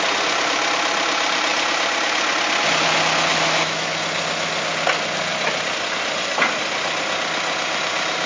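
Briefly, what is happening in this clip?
Volvo BL61 backhoe loader's diesel engine running steadily, its low hum stepping up and down in pitch a few times.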